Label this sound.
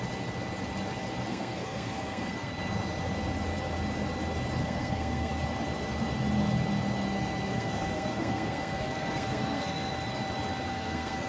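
machine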